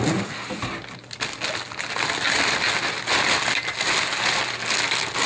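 Clear plastic bag crinkling and rustling as a wrapped tripod dolly is handled and lifted out of its cardboard box, with the crackling growing busier about halfway through.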